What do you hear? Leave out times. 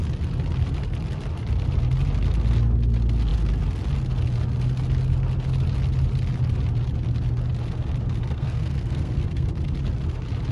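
Rain hitting a moving car's windshield, heard from inside the cabin, over the car's steady low engine hum and tyre noise on a wet road.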